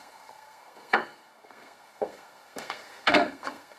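Light wooden knocks and clatter from small workpieces and a bench hook being handled and set down on a wooden workbench: a sharp knock about a second in, another about two seconds in, and a short cluster near the end.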